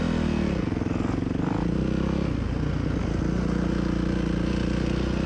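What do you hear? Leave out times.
ATV engine running under way.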